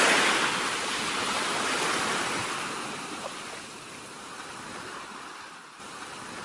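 Small waves washing up onto a sandy beach: a rush of surf that comes in loudest at the start, then slowly ebbs away.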